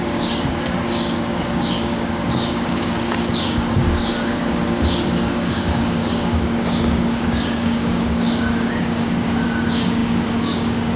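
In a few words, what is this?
bird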